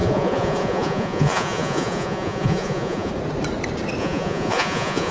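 Badminton rally: rackets striking the shuttlecock with sharp cracks, the two loudest about one and a half seconds in and near the end, with lighter hits and short shoe squeaks on the court mat between them.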